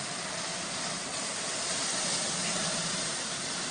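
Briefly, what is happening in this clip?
Homemade drum coffee roaster running: a steady hiss from the gas burner flame under the stainless steel drum, mixed with coffee beans tumbling inside the turning drum.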